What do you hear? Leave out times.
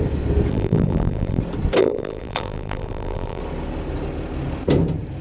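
Autocar WX64 refuse truck with a Heil Rapid Rail side-loader body, heard from inside its hopper.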